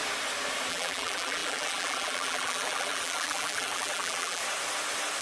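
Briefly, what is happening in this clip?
Bongioani sawmill machinery running with a steady, hissing noise.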